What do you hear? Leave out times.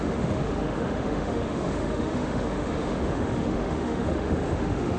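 Distant coal train hauled by an electric locomotive rolling across a steel truss bridge: a steady rumble of wagons on the rails.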